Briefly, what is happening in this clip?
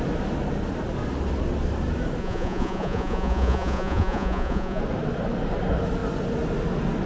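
Street ambience dominated by steady road traffic.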